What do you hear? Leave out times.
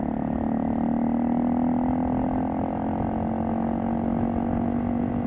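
Honda CRF250L's single-cylinder four-stroke engine running on the move, its revs climbing and dropping back several times as the throttle is worked, over a steady rush of road and wind noise.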